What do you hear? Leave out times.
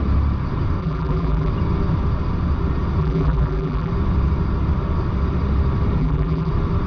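Chenglong concrete mixer truck's diesel engine running under way, heard from inside the cab: a steady low rumble with a few steady tones above it.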